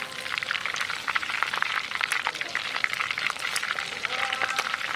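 Quail pieces deep-frying in hot oil in a clay pot: a steady, dense sizzle full of small pops and crackles.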